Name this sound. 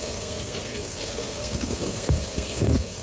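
water tap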